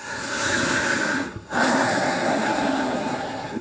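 A person breathing deeply and audibly close to the microphone: two long breaths, the second longer than the first.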